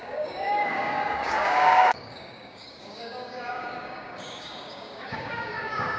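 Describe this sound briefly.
Basketball game sound in a large echoing sports hall: a ball bouncing on the court floor amid players' voices calling out. The sound cuts off abruptly several times where one play gives way to the next.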